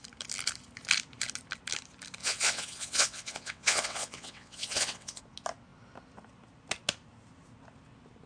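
Foil wrapper of an Upper Deck hockey card pack crinkling and tearing as it is ripped open by hand, for about six seconds. Then it goes quiet apart from two short clicks as the cards are handled.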